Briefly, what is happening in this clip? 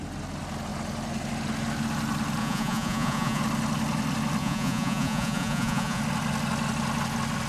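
Chevrolet 6.2 L LT4 supercharged V8 idling steadily.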